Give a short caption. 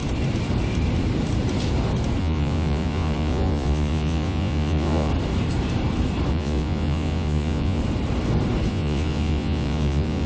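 Steady low rumble and rush of an N700A Shinkansen running at speed, heard from inside the passenger cabin.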